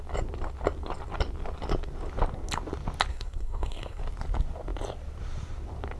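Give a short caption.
Close-miked bites and chewing of cheese pizza: crisp crackles from the crust mixed with soft, wet mouth sounds, coming in clusters as each bite is chewed.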